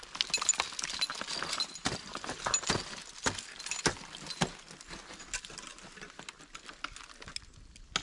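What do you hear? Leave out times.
Ice and crusty snow crunching and breaking underfoot, with many irregular crisp crunches and glassy clinks.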